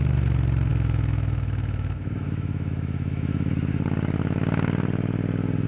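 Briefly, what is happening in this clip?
Royal Enfield Interceptor 650 parallel-twin engine through a Powerage aftermarket exhaust, being ridden with the revs rising and falling many times.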